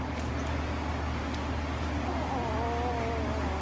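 A young puppy whining once, a thin wavering cry lasting about a second and a half, over a steady low hum.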